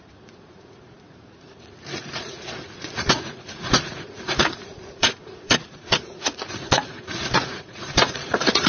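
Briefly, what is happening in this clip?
Hammer striking metal against hard gold-ore rock: sharp, uneven taps and knocks.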